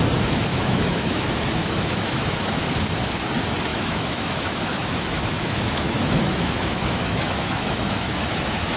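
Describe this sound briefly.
Steady rain falling, with low rolls of thunder now and then.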